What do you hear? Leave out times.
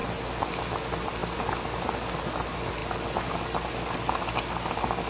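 Water at a rolling boil with ramen noodles in a Jetboil MiniMo cooking cup, bubbling and popping irregularly, over the steady sound of its gas canister burner.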